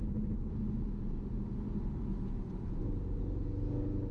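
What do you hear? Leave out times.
Audi RS7's twin-turbo V8 with modified exhaust, running under way at highway speed and heard from inside the cabin together with road noise.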